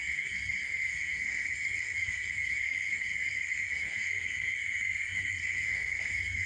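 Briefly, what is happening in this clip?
Steady, unbroken chorus of crickets, one high trill, over a faint low rumble.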